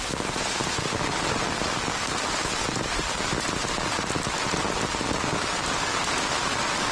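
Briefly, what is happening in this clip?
Heavy monsoon rain falling steadily on a wet dirt road, its puddles and the roadside trees: an even hiss of rain with no break.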